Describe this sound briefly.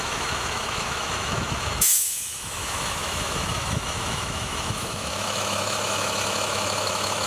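School bus engine running steadily, with a constant hum.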